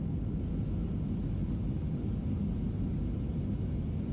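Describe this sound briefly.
Steady, even low rumble of a commercial airliner's engines.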